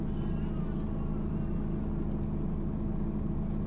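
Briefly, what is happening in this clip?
Scania OmniCity N230UD bus's engine and driveline running on the move, heard from inside the passenger saloon: a steady drone with a held whine.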